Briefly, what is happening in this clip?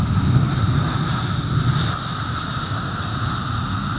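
Airbus A320-family jet landing and rolling out.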